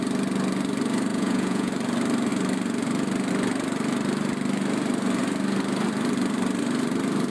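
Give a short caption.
Riding lawn mower's engine running loudly and steadily at a constant speed.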